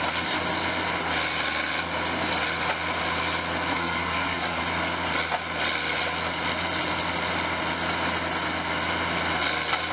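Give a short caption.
Timberjack 1070 wheeled forestry harvester's diesel engine running steadily with a constant low hum, under load from the hydraulic crane working the harvester head.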